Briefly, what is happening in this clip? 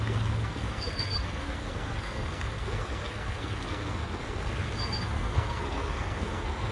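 Creek water running steadily, an even rushing flow.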